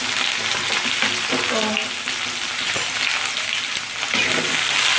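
Fenugreek seeds and chopped onion sizzling in hot oil in a wok, a steady hiss with sharp crackles.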